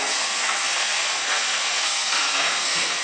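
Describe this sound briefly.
PETRA band saw cutting through a workpiece: a steady, dense hiss with faint high tones running over it.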